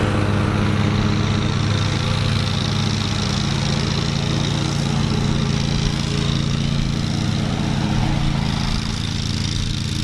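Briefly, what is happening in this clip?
Husqvarna Z560 commercial zero-turn mower's engine running steadily as the mower cuts.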